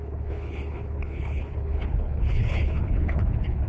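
Soft, faint scraping and squishing of a very soft, overripe fig being pulled apart by hand, over a steady low rumble.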